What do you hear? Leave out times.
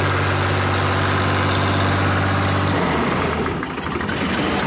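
New Holland tractor's diesel engine running just after a hard start.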